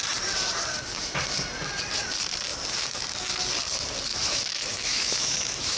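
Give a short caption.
Circular knitting needles and wool being worked close to the microphone as purl stitches are knitted: soft, irregular scratchy rustles of yarn and fingers with light needle ticks.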